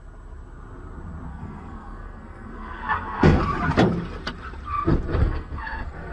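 Car crash: a series of loud sudden impacts and crunching about three and a half seconds in, and a second group of bangs a second and a half later as a white sedan slams into the traffic ahead, over a steady rumble of road noise.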